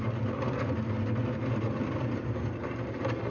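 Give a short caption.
Compact diesel tractor with a front-end loader running as it drives through shallow creek water.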